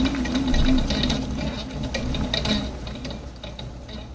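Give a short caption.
Miele Softtronic toy washing machine's replacement motor and drum running fast with a steady hum.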